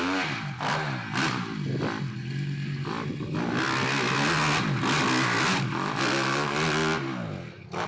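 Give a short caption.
Dirt bike engine revving up and down as the rider works the throttle and shifts gears, its pitch rising and falling again and again.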